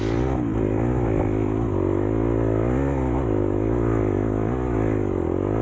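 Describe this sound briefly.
Dirt bike engine revving up and down as the throttle is worked on a steep dirt hill climb.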